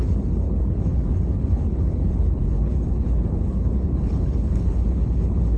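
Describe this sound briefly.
Steady, loud, deep roar heard from inside the cabin of an Airbus A320 rolling out on the runway just after landing. The sound comes from its engines, the airflow and the wheels on the runway.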